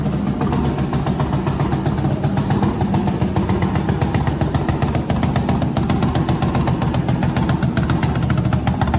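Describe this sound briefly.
Bored and stroked Yamaha YFZ450 single-cylinder four-stroke engine of about 516 cc in a shifter kart, freshly started and idling steadily.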